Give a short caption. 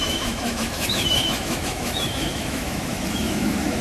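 Peppercorn A1 Pacific steam locomotive 60163 Tornado and its coaches rolling past along the platform, the wheels clicking over the rail joints, with steam hissing.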